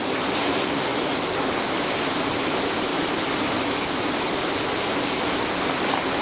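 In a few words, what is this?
waterfall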